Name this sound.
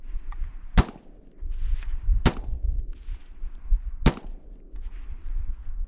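rifle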